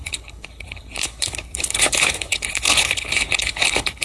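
Trading-card pack wrapper crinkling as it is handled, a fast irregular crackle that starts about a second in.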